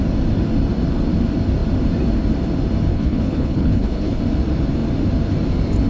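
Furnace blower driven by a newly fitted ECM motor running steadily at high cooling speed, the fan and moving air giving a steady low whoosh. A faint tick about five and a half seconds in.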